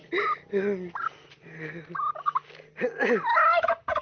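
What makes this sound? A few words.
turkey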